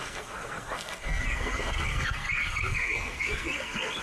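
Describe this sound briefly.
Birds chirping and calling.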